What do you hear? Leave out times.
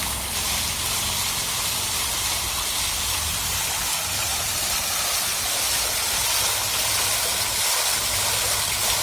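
Water falling from the upper bowl of a tiered stone fountain and splashing steadily into its tiled pool.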